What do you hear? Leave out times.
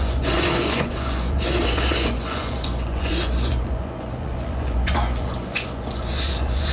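A person slurping noodles and chewing.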